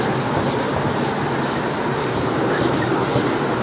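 Chalkboard duster scrubbed back and forth across a chalkboard, erasing chalk writing in quick repeated strokes.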